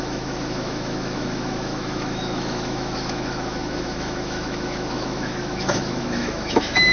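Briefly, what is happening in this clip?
A car engine idling steadily, a low even hum.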